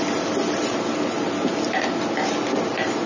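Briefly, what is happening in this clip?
Wooden spatula stirring tomato and roasted peppers in a pot over a steady sizzle, just after water has been added.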